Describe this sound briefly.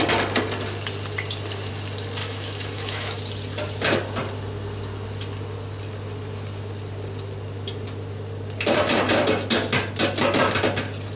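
Crumbed crayfish pieces deep-frying in hot oil in an electric deep fryer, with a steady sizzle.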